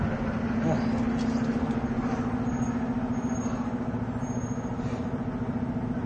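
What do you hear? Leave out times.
A steady low mechanical hum.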